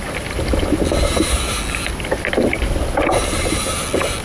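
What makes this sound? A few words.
water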